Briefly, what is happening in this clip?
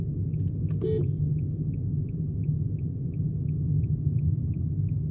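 Steady road and engine rumble inside a moving car's cabin.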